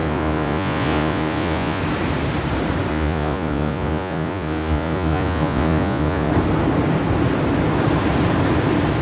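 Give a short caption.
Sea waves breaking and washing on a shingle beach.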